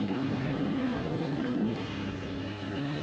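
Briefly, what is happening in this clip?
A vehicle engine running under way.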